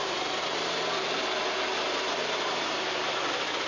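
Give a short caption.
Super stock pulling tractor's turbocharged engine at full power, pulling the sled down the track.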